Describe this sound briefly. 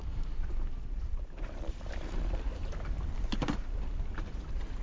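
Strong wind buffeting the microphone and choppy water slapping against an anchored inflatable boat's hull.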